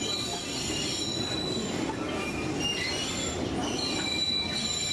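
Narrow-gauge train's steel wheels squealing against the rails as it rounds a bend. Thin high-pitched squeals come and go over the steady rumble of the cars rolling along.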